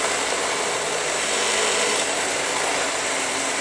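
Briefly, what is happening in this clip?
Benchtop drill press and a shop vacuum hooked up for dust collection running steadily and loudly while holes are bored through a 2x4.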